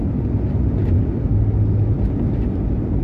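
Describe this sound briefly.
Cabin drone of a 1981 Ford Mustang's 200 cubic-inch inline six cruising at a steady highway speed, with steady tyre and road noise underneath.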